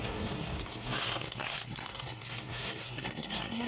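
Plastic crisp packets (Sunbites bags) crinkling as they are handled, in a burst of rustles about a second in.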